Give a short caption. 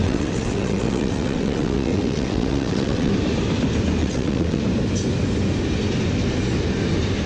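Double-stack container well cars of a freight train rolling past at speed: a loud, steady rumble and clatter of steel wheels on the rails, with a faint high squeal now and then.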